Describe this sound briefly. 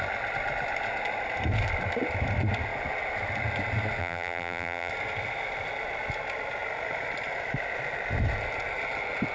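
Underwater sound recorded through an action-camera housing.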